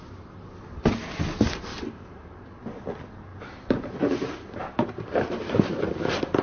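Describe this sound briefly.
Rustling and crinkling with scattered clicks and knocks of things being handled, irregular throughout.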